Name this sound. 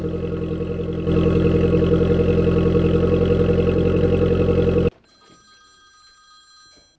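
ringing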